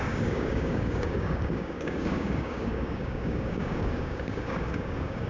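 Ice hockey play close to the net: skate blades scraping and carving the ice in a steady loud rasp, with a few sharp clacks in the last couple of seconds.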